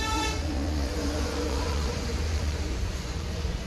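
A short vehicle horn toot right at the start, then a fainter steady tone held for about three seconds, over a steady low rumble.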